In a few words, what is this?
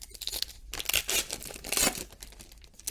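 foil wrapper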